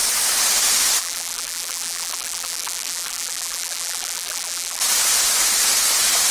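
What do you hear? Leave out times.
Steady rushing hiss with its energy mostly high up, the kind of sound running water or rain makes.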